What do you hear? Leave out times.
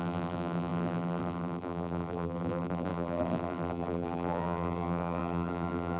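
Kintetsu Series 21 electric train standing at a platform with a steady hum, a few short clicks and beeps, and several brief hisses.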